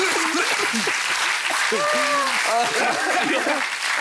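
Studio audience applauding, a steady patter of clapping with people's voices rising over it.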